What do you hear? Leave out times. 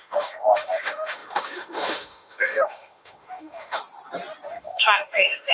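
Indistinct, partly muffled talk, with scattered sharp clicks and knocks from handling.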